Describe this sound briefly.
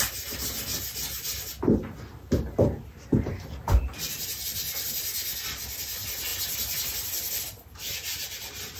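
Charcoal being stroked and rubbed on drawing paper on an easel: stretches of dry rubbing hiss.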